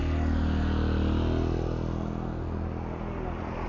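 A motor vehicle engine idling close by, a steady low hum that eases off a little in the second half.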